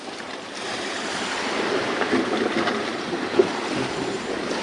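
Small sea waves washing and swirling against rock ledges at the water's edge, a steady hiss of moving water.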